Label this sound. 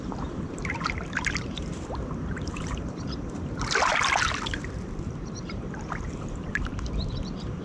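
lake waves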